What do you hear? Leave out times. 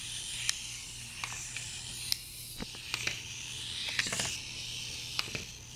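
Clockwork motor of a Z Windups wind-up toy car whirring steadily as it runs down, with sharp irregular clicks and knocks as the little car tumbles and flips over.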